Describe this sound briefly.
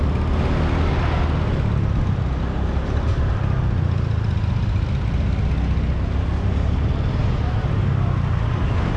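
Street traffic heard from a moving motorbike: a steady low rumble of engine and road noise.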